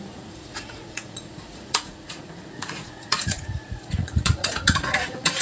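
Metal spoons and forks clinking and scraping on stainless steel divided meal trays, a few scattered clicks at first, then quick, frequent clatter from a little past halfway.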